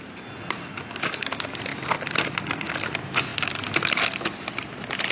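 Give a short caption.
Clear plastic blister packaging crinkling and crackling as it is handled and turned over in the hand, a dense run of quick, irregular crackles.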